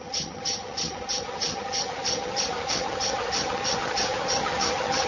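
Cricket chirping at an even pace of about three chirps a second, the chirps blurring as a hiss swells beneath them, over a steady low hum.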